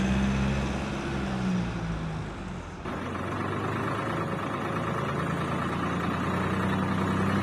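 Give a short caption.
Tractor engine running.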